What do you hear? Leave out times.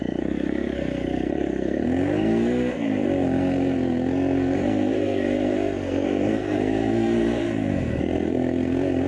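Enduro motorcycle engine under way on a dirt trail, its revs rising and falling again and again with the throttle and gear changes, with occasional sharp knocks and rattles from the bike over rough ground.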